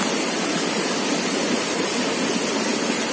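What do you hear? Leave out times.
Steady rushing of flowing creek water, an even hiss with a few faint brief taps.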